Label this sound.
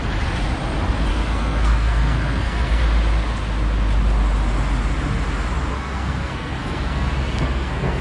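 wind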